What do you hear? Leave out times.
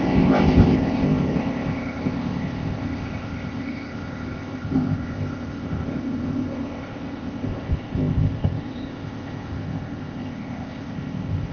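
Freight train passing, with a steady engine drone and the wheels clattering on the rails.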